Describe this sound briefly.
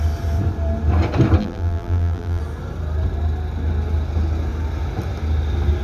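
Caterpillar 320 hydraulic excavator digging and loading, its diesel engine running steadily under load.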